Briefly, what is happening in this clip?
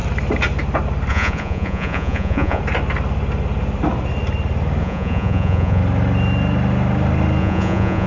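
Engine of the work machinery running at a steady low note.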